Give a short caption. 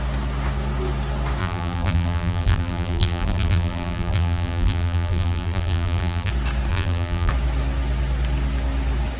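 White plastic fork and knife cutting a syrup-soaked pancake, scraping and tapping on a paperboard tray in scattered small clicks, a few of them sharper. A steady low hum runs underneath.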